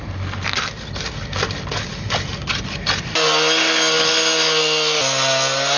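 Two-stroke Hilti DSH petrol cut-off saw running at full speed, its disc cutting into the driveway surface. A loud, steady high engine note starts abruptly about three seconds in and dips slightly in pitch about two seconds later. Before it there is a lower rumble with scattered scraping clicks.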